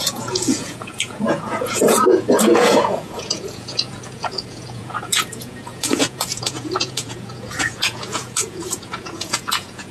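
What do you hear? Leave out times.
Close-miked chewing of fish and rice: a string of small wet clicks and smacks, with a few louder bursts of chewing spread through.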